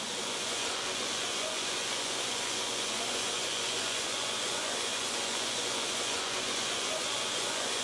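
Steady hiss of steam escaping from the standing LMS Princess Coronation Pacific 6233 Duchess of Sutherland.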